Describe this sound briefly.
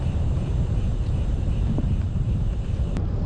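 Heavy wind buffeting on the microphone while riding a bicycle at speed, a steady low rumble.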